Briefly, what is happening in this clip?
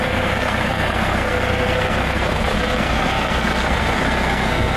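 Open jeep's engine running steadily at low speed, a continuous low rumble.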